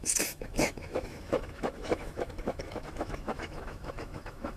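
Konjac noodles slurped up into the mouth in a quick noisy rush, then chewed steadily with wet mouth clicks about three times a second.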